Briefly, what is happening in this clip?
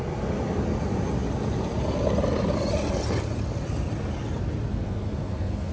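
Radio-controlled two-wheel-drive monster truck driving over loose dirt and gravel, its motor and tyres running steadily and swelling louder a few times.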